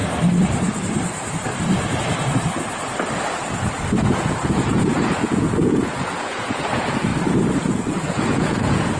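Wind buffeting the microphone in irregular gusts over a steady wind hiss.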